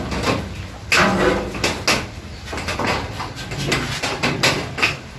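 Irregular knocks and clicks, with a few faint voice-like sounds near the start and about a second in.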